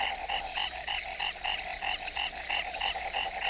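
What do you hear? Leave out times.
Night forest ambience: a dense, continuous chorus of frogs calling, with fast, evenly repeating pulsed calls over a steady high-pitched drone. The chorus stays constant, with no single event standing out.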